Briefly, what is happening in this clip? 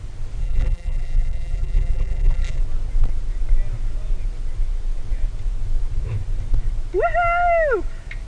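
Wind buffeting the microphone, a low, uneven rumble.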